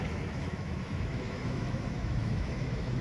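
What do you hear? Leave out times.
DAF XF truck with a refrigerated trailer driving past and away.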